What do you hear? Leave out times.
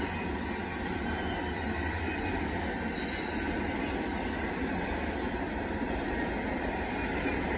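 Double-stack container cars of a KCSM intermodal freight train rolling past a grade crossing: a steady noise of steel wheels on the rails, heaviest in the low end, with no break for the whole stretch.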